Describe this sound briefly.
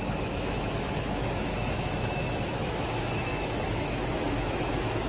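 Steady factory machinery noise from a plastic zipper extrusion line running, a constant hum and hiss.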